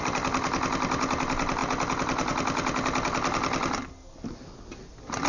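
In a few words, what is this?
sewing machine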